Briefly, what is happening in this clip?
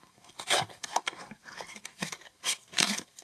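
Tarot cards and their cardboard tuck box being handled: the box opened and the deck slid out. Irregular scraping and rustling of card stock with scattered clicks and a few sharp snaps.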